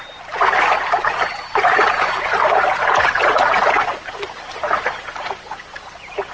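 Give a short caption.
Water splashing in irregular bursts as a black bear wades and snatches salmon in a shallow river.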